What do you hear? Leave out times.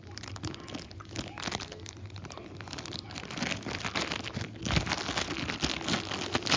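Clear plastic candy bag with red gummy candies inside, crinkling and crackling as it is handled.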